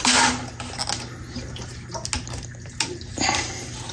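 Plastic bypass valve handles on a whole-house water filter head being turned by hand: a sharp clunk about a quarter second in, then scattered light clicks and ticks, with a brief soft hiss a little after three seconds.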